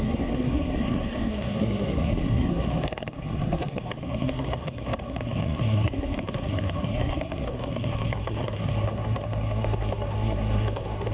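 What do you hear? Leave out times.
Sport motorcycle engine winding down from high revs as the bike runs off the track onto grass.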